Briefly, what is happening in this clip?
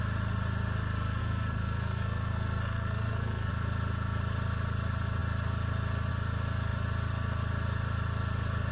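Kawasaki FX691V V-twin engine of a Bob-Cat XRZ zero-turn mower running steadily.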